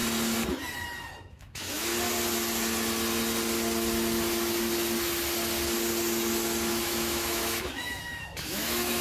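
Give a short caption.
Pressure washer's motor and pump running steadily with a hum and the hiss of the water jet on the tiles.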